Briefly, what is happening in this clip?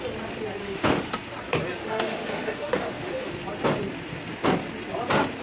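Large knife chopping and cutting through a rohu fish on a wooden log chopping block: sharp, irregular knocks of the blade into the wood, over indistinct voices.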